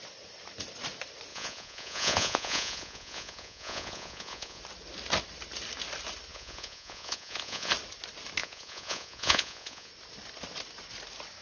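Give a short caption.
Dry palm leaves rustling and crackling as they are handled and laid as roof thatch, in irregular crunches.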